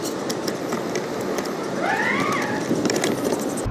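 Light clicks and rattles of small screws and metal bracket hardware being handled and fitted, with a single bird call, rising then falling, about halfway through.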